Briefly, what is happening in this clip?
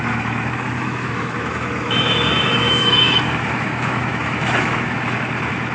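JCB 3DX backhoe loader's diesel engine running steadily while the backhoe digs and loads, with occasional sharp knocks.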